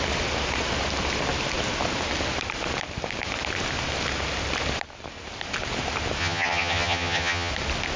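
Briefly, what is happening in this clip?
Rain falling steadily.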